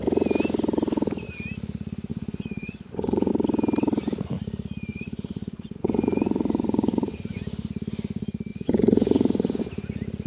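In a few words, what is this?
cheetah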